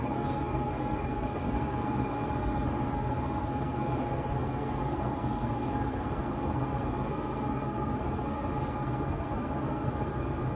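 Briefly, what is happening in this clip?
Steady electrical hum and whine of 500 kV DC substation equipment: several steady high tones over a continuous low noise, unchanging throughout, with a few faint short chirps.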